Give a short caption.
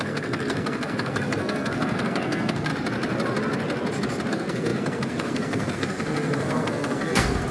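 Steady, even background hubbub of a model railway exhibition hall.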